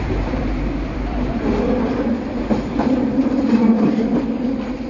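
Hong Kong double-decker electric tram passing close by, its wheels rumbling on the rails under a steady hum that swells about one and a half seconds in and is loudest near the middle.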